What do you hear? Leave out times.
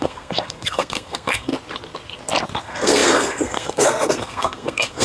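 Close-miked eating sounds: bites, crunches and wet chewing as a person eats a roasted chicken leg, coming in clusters of quick clicks and crackles.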